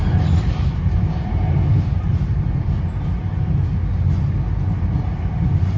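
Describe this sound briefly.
Steady low rumble heard inside an NJ Transit Comet II/IV passenger coach running at speed, the wheels rolling on the rails.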